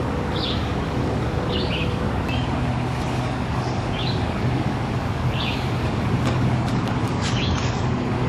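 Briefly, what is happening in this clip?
Wild songbirds calling.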